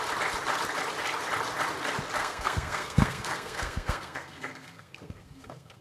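Small congregation applauding, the clapping thinning out and dying away over about five seconds, with a sharp low thump about two and a half seconds in as the loudest sound.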